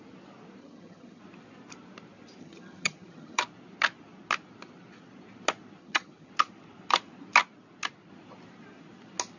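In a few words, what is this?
slime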